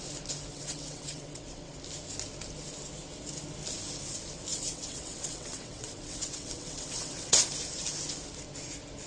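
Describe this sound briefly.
Light rustling and small clicks from a backpack being handled and its pockets opened and checked.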